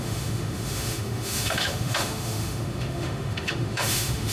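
A few short, sharp metallic clicks and clinks as a gloved hand works on the motor mount and belt drive of a rotary screw air compressor, over a steady low hum.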